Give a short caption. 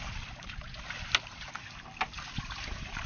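Wind buffeting the microphone over open sea around a wooden outrigger boat, a rough low rumble with hiss, broken by a few sharp knocks.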